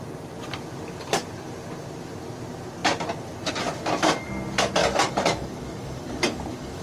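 Kitchen containers being handled: a single sharp click about a second in, then a quick run of knocks and clicks from about two and a half to five and a half seconds in, as plastic tubs and jars are picked up and set down.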